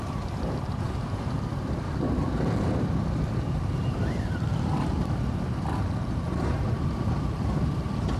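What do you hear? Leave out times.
A pack of motorcycles idling together in a queue, a steady low rumble of many engines.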